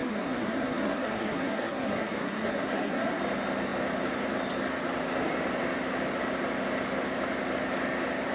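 Vehicle engine running steadily, a constant low hum with even mechanical noise over it.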